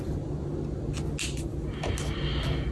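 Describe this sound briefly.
Pen writing on a paper ledger page.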